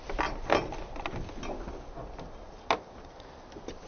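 Handling noise of unpacking: hands moving a coiled cable and knocking against a moulded plastic packaging tray, a few scattered clicks and knocks with light rubbing.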